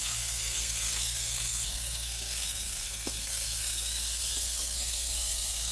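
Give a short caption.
Pieces of marinated fish frying in hot oil in a wok, a steady sizzle.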